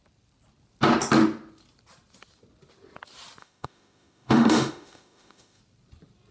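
A flipped bottle landing on a hard countertop with a clattering knock, twice: about half a second in it hits and bounces once, and it lands again a few seconds later.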